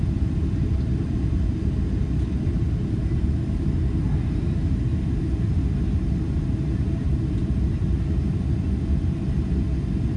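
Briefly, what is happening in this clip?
Steady cabin noise of a Boeing 767-300ER descending on approach with its flaps extended: a loud, even rush of engines and airflow heard from a window seat.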